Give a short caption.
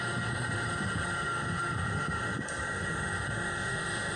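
Steady low rumble of a car's engine and road noise heard from inside the cabin while rolling slowly, with a faint constant electrical whine.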